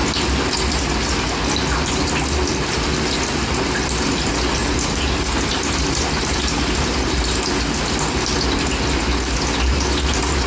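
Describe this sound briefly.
Steady light rain falling on a grass lawn, a soft hiss with scattered drops ticking, over a low steady rumble.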